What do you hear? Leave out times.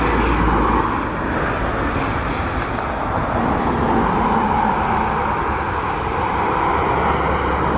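Jet engines of a Vueling Airbus A320-family airliner landing: a continuous rumble with a faint high whine as it comes over the threshold and touches down.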